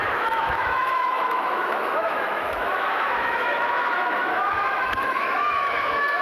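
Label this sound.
crowd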